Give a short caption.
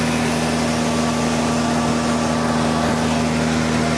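Van's RV-6 light aircraft's piston engine and propeller droning steadily in cruise, heard from inside the cockpit over a constant hiss.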